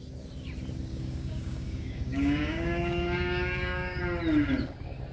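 One long, drawn-out animal call, lasting about two and a half seconds from near the middle: it rises at the start, holds one pitch and falls away at the end.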